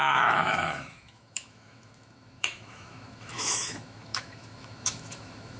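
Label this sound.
person eating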